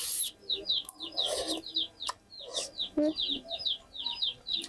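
Noodles being slurped, a loud hissing suck in the first half second and a shorter one about one and a half seconds in, with a few light clicks of cutlery. Birds chirping rapidly and continuously in the background.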